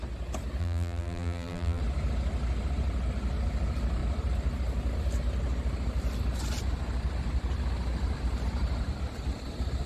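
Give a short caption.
Scania R tractor unit's diesel engine idling steadily, a deep even hum.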